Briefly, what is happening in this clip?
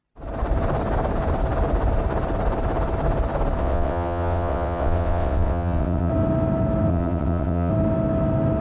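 Helicopter cabin noise in flight.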